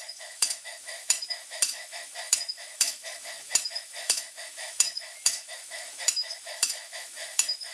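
Jensen 20G model steam engine running on live steam and driving a belt-driven home-made model steam hammer, which strikes in an even rhythm with sharp metallic clicks a little under two a second, over a steady hiss of steam.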